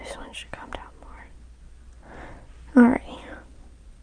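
Soft, mostly whispered speech, with one short voiced word about three seconds in.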